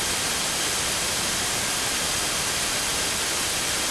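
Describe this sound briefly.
Loud, steady hiss of static with a faint steady high whine running through it, unchanging throughout.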